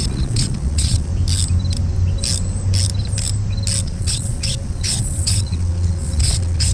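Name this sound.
ratchet wrench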